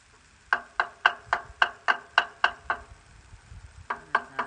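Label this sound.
hammer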